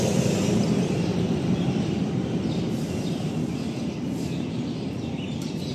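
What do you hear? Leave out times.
Steady low rumble of railway coaches standing at a platform, with a few bird chirps.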